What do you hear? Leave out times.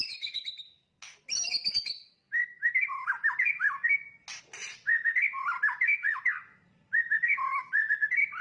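White-rumped shama (murai batu) giving its harsh rattling 'kretekan' call, used as a lure.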